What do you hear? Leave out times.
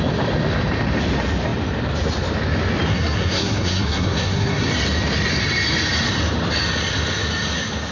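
Freight cars of a mixed manifest train rolling past close by: a steady rumble and clatter of steel wheels on rail, with high wheel squeal coming and going.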